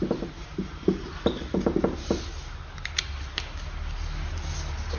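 Felt-tip marker writing on the clear front cover of a wall clock: a quick run of short squeaky strokes for about the first two and a half seconds, then a few faint clicks.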